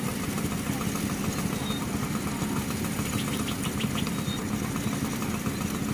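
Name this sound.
engine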